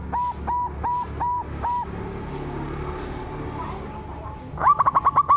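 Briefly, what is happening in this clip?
Young zebra dove (perkutut) cooing in two runs of short, clipped notes: about ten notes.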